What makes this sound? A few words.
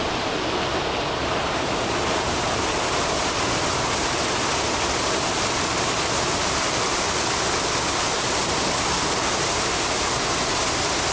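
fountain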